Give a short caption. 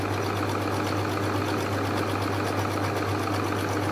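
Domestic electric sewing machine stitching at a steady speed, its needle chattering fast over the motor hum.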